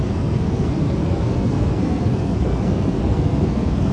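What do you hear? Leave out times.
Steady loud roar of rushing air and engine noise inside the hold of a transport aircraft flying with its rear ramp open.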